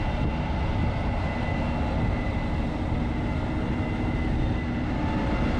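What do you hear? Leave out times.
Case IH 8250 combines running while harvesting wheat.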